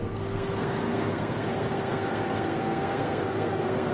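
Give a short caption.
John Deere 6R tractor pulling a three-axle Schuitemaker Rapide loader wagon whose pickup gathers grass from the swath.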